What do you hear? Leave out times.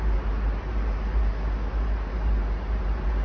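Steady road traffic noise from cars on the road below, an even wash of tyre and engine sound with a constant deep rumble underneath.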